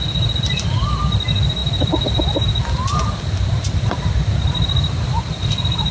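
Junglefowl rooster giving a quick run of about five soft, low clucks, faint, over a steady high-pitched trill.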